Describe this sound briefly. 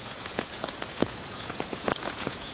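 Steady rain falling, with drops pattering sharply on a hard surface.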